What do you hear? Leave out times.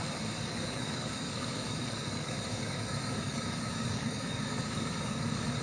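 Radio-controlled Cat 336D scale excavator running with a steady motor hum and hiss as it lifts its loaded bucket and swings toward the dump truck.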